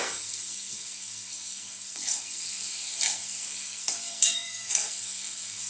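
Raw green tomato slices sizzling in hot oil in an aluminium kadai while a metal spoon stirs and scrapes the pan in several strokes, with one ringing clink of spoon on metal. A sharp metal clank at the start as the plate covering the pan is lifted off.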